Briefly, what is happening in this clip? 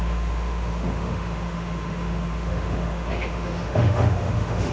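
Fukuoka City Subway Nanakuma Line train coming into an underground station, loudest early on and fading as it slows to a stop beside the platform.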